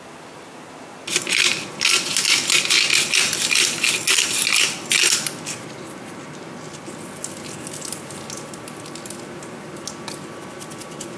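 Pepper mill grinding black pepper: a rapid run of crisp crunching clicks that starts about one and a half seconds in and lasts about four seconds, then stops. Faint scattered ticks follow.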